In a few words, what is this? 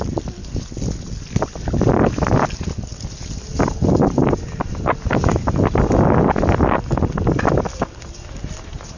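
bicycle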